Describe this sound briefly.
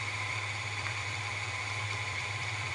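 KitchenAid Artisan stand mixer running at a steady speed, driving its meat grinder attachment as chicken breast is fed through with a plunger: an even motor hum with steady higher tones above it.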